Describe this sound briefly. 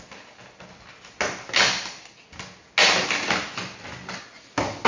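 A cardboard collector's box being opened and its clear plastic insert tray lifted out and set down: irregular thunks, knocks and scraping of cardboard and plastic, with short pauses between.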